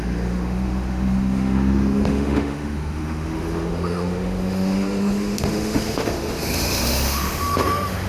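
Fireworks going off in several sharp bangs, with a short crackling burst about six and a half seconds in, over the steady running of an engine close by.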